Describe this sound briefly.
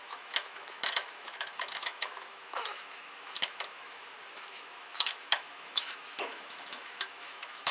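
Irregular metallic clicks and ticks of a wrench working a nut and bolt tight on an air helper spring bracket.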